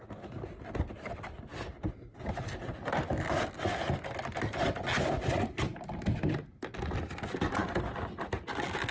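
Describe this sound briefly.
Funko Pop cardboard window box and its clear plastic insert being opened and handled.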